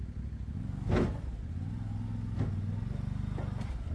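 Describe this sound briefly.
CF Moto 850XC ATV's V-twin engine running at low revs, rising and falling as the quad is driven onto a metal trailer.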